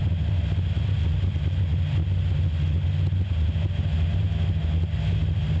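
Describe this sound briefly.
Tunnel-hull race boat's engine running hard at steady speed, heard close up from on deck: a loud, unbroken low drone that holds level throughout.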